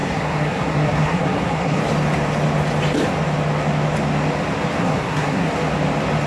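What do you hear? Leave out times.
Steady hum and whir of a floor fan with a constant low tone.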